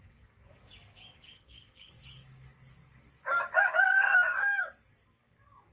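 A rooster crows once, about halfway through, a single call lasting about a second and a half that is the loudest sound here. Earlier, a small bird gives a quick run of about six high chirps.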